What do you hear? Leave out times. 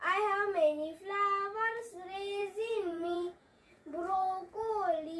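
A boy singing unaccompanied in three phrases of long held notes, with short pauses between them.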